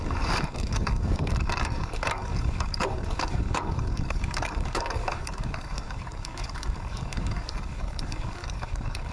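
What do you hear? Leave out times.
Cyclocross bike ridden hard over a dirt trail: wind buffets the handlebar-mounted microphone over a steady low rumble of tyres on rough ground.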